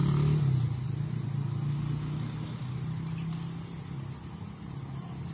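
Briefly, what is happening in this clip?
Outdoor ambience.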